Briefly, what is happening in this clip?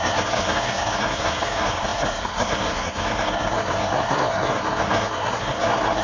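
1988 Porsche 911's air-cooled flat-six heard from inside the cabin on a wet track.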